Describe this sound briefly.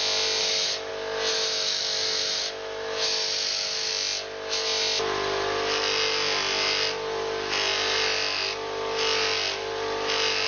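Bench polisher running with a cloth buffing wheel: a steady motor hum under the hiss of small metal parts being pressed against the spinning wheel.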